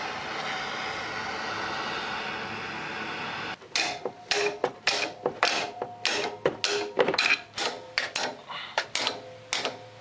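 A handheld gas torch hisses steadily for about four seconds as it heats the axle housing. Then comes a run of quick, uneven hammer blows on a steel wrench turning a jaw puller's screw, each with a short metallic ring. The mechanic is forcing a seized bearing race out of the golf cart's axle tube.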